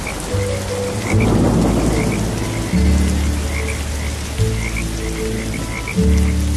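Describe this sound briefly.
Rain and frog soundscape.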